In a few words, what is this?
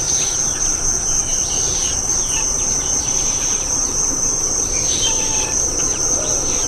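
crane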